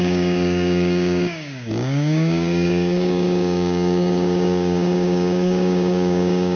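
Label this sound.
brush cutter engine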